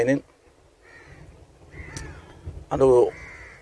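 Crows cawing faintly in the background, several short calls, between brief stretches of a man's speech.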